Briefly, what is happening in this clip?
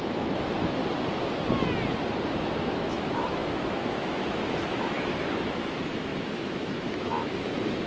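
Steady rush of ocean surf with wind.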